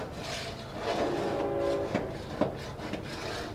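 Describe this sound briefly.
Scrubbing on a dirty barbecue grill grate to lift grime loosened by a cleaner: repeated, uneven rubbing strokes.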